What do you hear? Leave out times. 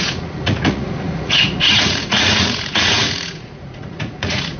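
Cordless impact wrench tightening the 15 mm nuts on newly fitted ball joints at a UTV's front steering knuckle.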